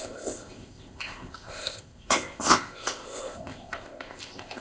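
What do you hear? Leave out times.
Close-up eating sounds of river snails cooked with bamboo shoot: wet slurps and chewing, with a few short sharp slurps.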